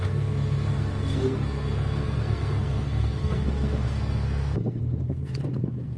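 An engine running steadily with a low hum. About five seconds in, the hiss over it drops away and a few sharp knocks are heard.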